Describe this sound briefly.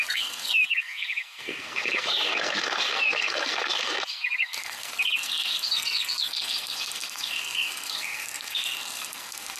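Many small birds chirping and singing in quick short rising and falling calls, broken off by a few abrupt cuts.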